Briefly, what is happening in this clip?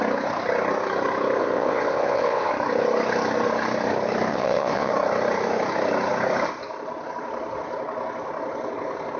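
A chaff cutter with a blower running steadily, chopping dry crop stalks into fodder and blowing the chopped material out of its chute.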